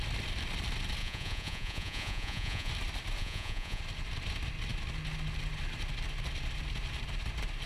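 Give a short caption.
Motorcycle engine running as the bike is ridden along, under a dense low rumble of wind on the microphone; the engine note shifts slightly in pitch now and then.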